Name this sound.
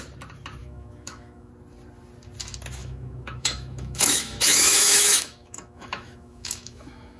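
impact wrench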